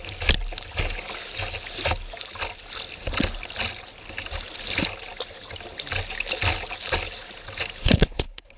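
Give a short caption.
Class II whitewater rapids rushing around a kayak, heard close to the water, with many sharp splashes of water hitting the boat and the camera.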